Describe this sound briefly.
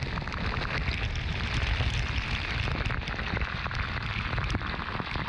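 Steady spattering of water on the car's rear hatch.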